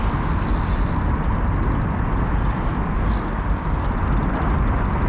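Steady rushing noise of wind and a fast-flowing swollen river, strongest in the low end.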